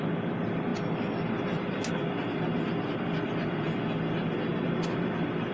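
Steady rumbling background noise, with a few faint clicks about a half, one and a half and four and a half seconds in.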